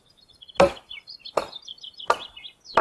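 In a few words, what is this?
axe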